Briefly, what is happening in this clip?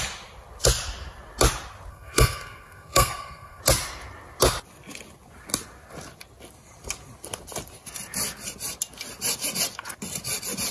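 Wood being chopped.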